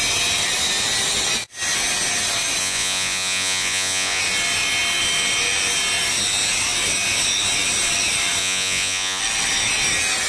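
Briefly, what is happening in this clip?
A Hi-Max 5-inch angle grinder running with its disc against steel, grinding a weld on a box-section frame corner flush: a loud, steady grinding with a high whine.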